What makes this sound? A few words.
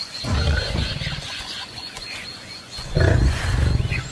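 lion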